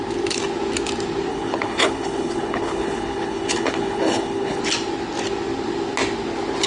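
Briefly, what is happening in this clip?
A sheet-metal patch panel scraping and clicking against a mixing board as its edge is wiped through grey two-part panel adhesive. Scattered sharp ticks sit over a steady low background hum.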